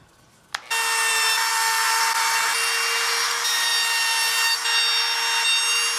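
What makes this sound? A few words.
trim router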